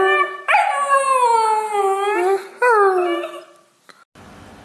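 Husky puppy howling in three drawn-out calls, each jumping up in pitch and then sliding down. The howling stops about four seconds in.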